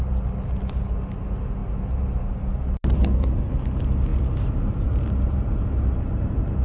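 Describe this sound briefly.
Steady low engine and road drone inside a vehicle's cabin at highway speed.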